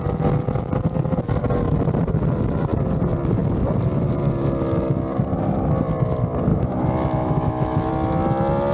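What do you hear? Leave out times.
Sport motorcycle engine at track speed over heavy wind rush on the microphone, its pitch falling and rising as the bike brakes hard and changes gear.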